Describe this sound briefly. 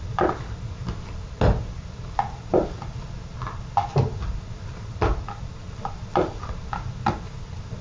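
A kitchen knife cutting soft yeast dough into portions on a wooden table, with about a dozen irregular short knocks as the blade meets the tabletop and dough pieces are set down.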